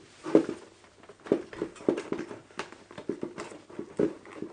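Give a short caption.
Filters being pushed by hand into the plastic housing of a Trend Air Shield Pro powered respirator helmet: a faint, irregular string of soft plastic taps, clicks and rubbing.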